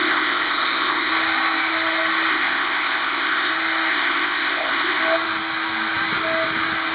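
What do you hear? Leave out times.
CNC milling machine spindle running and cutting into an aluminium block, a steady high whine.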